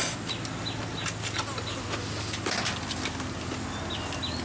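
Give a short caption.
Scattered clicks and crunches of eating, with birds chirping faintly a few times over a low steady hum.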